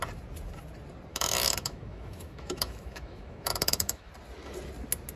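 A nylon cable tie being pulled tight by hand, its teeth ratcheting through the lock in short bursts of rapid clicks: at the start, about one and a half seconds in, and again about three and a half seconds in.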